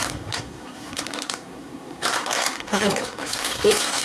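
Packaging crinkling as a package of natural cellulose sponges is handled: a short rustle near the start and a longer one a little past halfway.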